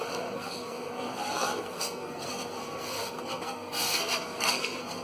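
Cardboard poster tube being opened by hand: rustling and scraping of cardboard, tape and rolled paper, with a few louder rustles about four seconds in.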